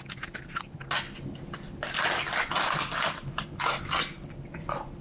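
A McDonald's paperboard pie carton being torn open and handled, crackling with many quick clicks. The crackling is densest from about two to three and a half seconds in, with a shorter flurry just after four seconds as the pie is slid out of the sleeve.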